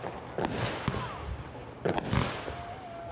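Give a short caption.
Boomin Bulldog 'Live Free Or Die' aerial firework going off.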